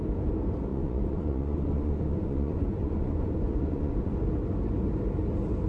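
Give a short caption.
Steady low rumble of a car driving on a tarred road, heard from inside the cabin.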